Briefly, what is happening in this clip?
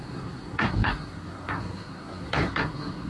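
Chalk tapping against a blackboard while words are written.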